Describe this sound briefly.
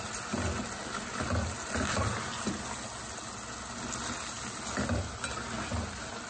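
Curry simmering in a stainless steel pot.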